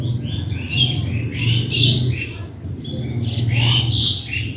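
Small birds chirping: many quick, high chirps in two busy spells, over a low steady hum.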